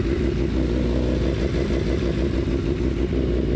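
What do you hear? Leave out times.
BMW S1000RR inline-four idling steadily.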